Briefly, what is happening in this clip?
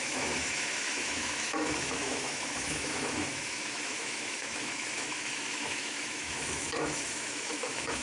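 Shredded cabbage and meat sizzling in a steel pot, stirred with a wooden spoon, with a steady hiss and several sharp knocks of the spoon against the pot.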